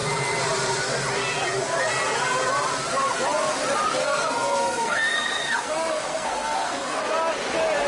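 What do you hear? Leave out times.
Fire hoses spraying water against wooden railway cattle cars, a steady rushing hiss that starts suddenly. Many voices of the people inside the cars cry out over it at once.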